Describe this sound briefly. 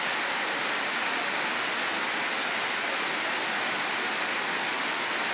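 Torrential tropical downpour: heavy rain pouring onto a flooded paved yard, a dense, steady hiss that holds at the same loudness throughout.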